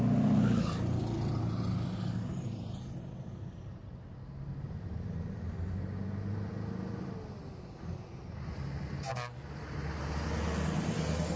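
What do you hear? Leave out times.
Scania trucks driving past close by, the first a red bonneted Scania T500 pulling a trailer: diesel engine running, growing louder as it approaches and dropping in pitch as it passes.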